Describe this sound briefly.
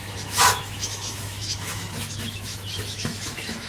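Small paintbrush scrubbing primer onto a rusty steel tractor bonnet: a run of short, scratchy brush strokes.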